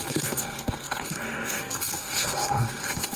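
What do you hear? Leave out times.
A stack of Pokémon trading cards handled in the hands, the card stock sliding and flicking with a scatter of small clicks.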